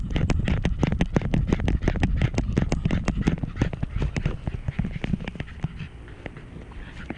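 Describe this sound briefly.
Wire-haired fox terrier panting hard and fast, picked up very close by an action camera strapped to its harness.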